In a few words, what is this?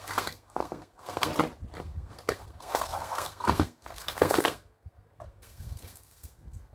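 plastic packaging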